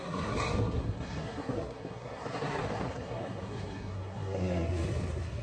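Diesel-hauled passenger train passing close by, its wheels clattering over the rail joints over a steady low engine rumble.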